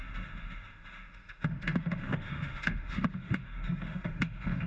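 Dek hockey play: sticks clacking and the ball knocking on the plastic sport-court tiles, a quick irregular run of sharp clicks, over a steady low rumble and hiss.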